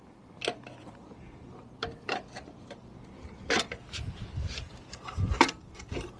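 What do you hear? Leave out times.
Irregular clicks, knocks and short scrapes as a screwdriver prises and hands work a 50cc scooter's metal transmission cover loose. The cover is held fast on its locating dowels.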